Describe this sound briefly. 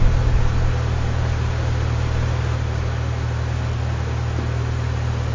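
Jeep Wrangler engine running at low speed as it crawls over rocks, a steady low hum.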